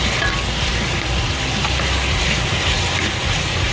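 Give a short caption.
Pork belly chunks sizzling as they fry with onions and garlic in a stainless steel pot.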